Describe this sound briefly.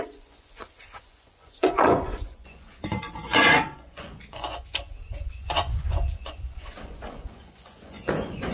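Irregular metal clinks and knocks as a circular saw blade is fitted onto the arbor shaft of a wood planer and its fittings are handled with a tool.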